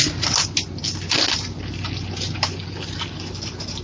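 A few short, soft rustles and crackles, three or four in the first three seconds, as shredded cheese is handled by hand and scattered over a layer of spinach in a roasting pan. After that it is quiet apart from a faint low hum.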